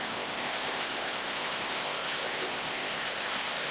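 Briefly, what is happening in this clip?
Steady rushing splash of several swimmers racing front crawl in an indoor pool.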